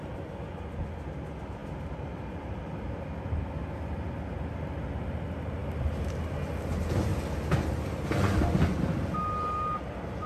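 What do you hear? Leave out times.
Bobcat compact track loader running with a disc mulcher on the front.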